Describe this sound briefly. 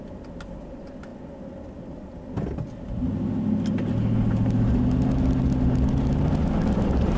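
A 2005 Nissan Titan's 5.6-litre V8, heard from inside the cab, idles low.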